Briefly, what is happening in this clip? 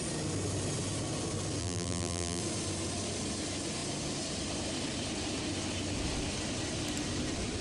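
Norfolk Southern freight train passing close by: the lead GE C40-9W diesel locomotives run past with a steady engine hum.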